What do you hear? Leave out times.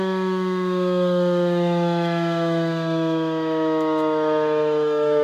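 Fire station's pole-mounted outdoor warning siren sounding its scheduled 9 PM test.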